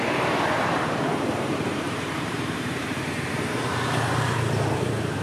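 Road traffic noise, with a motor vehicle's engine hum swelling about three and a half seconds in as it passes.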